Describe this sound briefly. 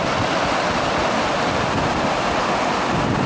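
Mountain stream rushing and splashing over rocks in a small cascade, a steady hiss of white water.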